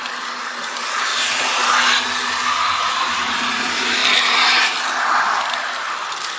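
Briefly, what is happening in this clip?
H0-scale model train running along the layout's track, heard from the camera riding on it: a steady running noise from its motor and wheels.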